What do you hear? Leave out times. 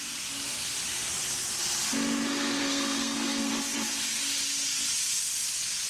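Norfolk and Western 611, a J-class 4-8-4 steam locomotive, sounding its chime whistle in four blasts: long, long, short, long, the grade-crossing signal. A steady loud hiss runs under it.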